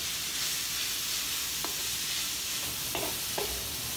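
Sliced onions and garlic sizzling in hot oil in a metal wok while being stirred with a wooden spatula: the aromatics being sautéed as the base for pancit bihon. The spatula knocks sharply against the wok three times in the second half.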